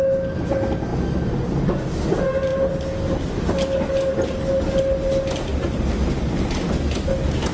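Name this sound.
tram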